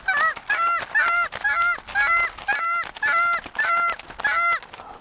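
Snow goose hand call blown in a steady run of short, identical honks, about two and a half a second, stopping a little after four seconds in: calling to draw circling snow geese back toward the decoy spread.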